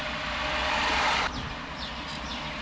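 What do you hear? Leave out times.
Street traffic heard from a moving car.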